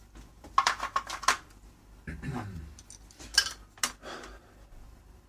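Small metal tools and parts clinking on a workbench: a quick run of clicks about half a second in, a short scrape, then a couple of sharp single knocks near the middle.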